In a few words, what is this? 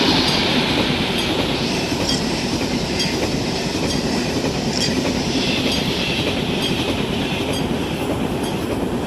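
high-speed train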